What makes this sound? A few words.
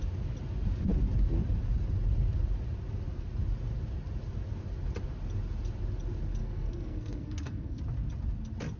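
car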